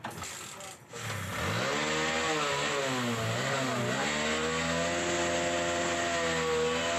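A TVS Sport motorcycle's single-cylinder four-stroke engine runs up about a second in, revs up and down a few times, then settles into a steady idle. The owner says this engine's sound is not right.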